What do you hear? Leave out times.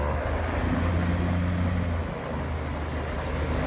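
Airboat engine and air propeller running loud and steady.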